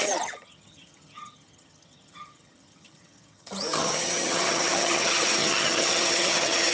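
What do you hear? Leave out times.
Electric pressure washer motor running with a steady whine over the hiss of the water jet, its pitch slowly sinking.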